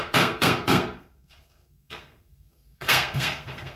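Hammer blows on a nail fixing a laminate board to a wooden wall: four quick strikes in the first second, then a pause and a few more knocks about three seconds in.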